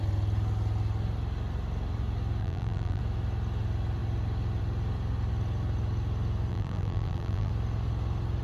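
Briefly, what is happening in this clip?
Engine of a stand-on mini compact track loader running steadily, its level swelling and easing a few times as the machine is worked.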